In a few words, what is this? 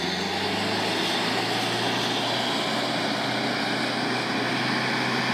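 jeep engine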